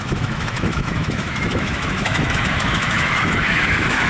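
Miniature LNER 4472 Flying Scotsman steam locomotive and its passenger carriages passing close: a low rumble of wheels on the track under a hiss of steam that swells and grows louder as it draws near. A faint steady high tone comes in near the end.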